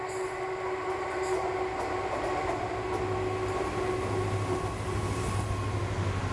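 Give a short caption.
Container freight train approaching and passing close by.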